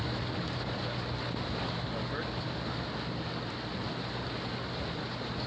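Wind buffeting the microphone aboard a tour boat under way, over a steady low engine hum and the wash of water past the hull. There is a short knock about one and a half seconds in.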